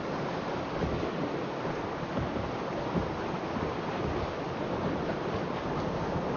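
River rapids rushing steadily around a canoe, with wind buffeting the microphone.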